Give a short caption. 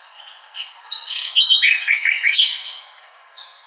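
Common nightingale singing.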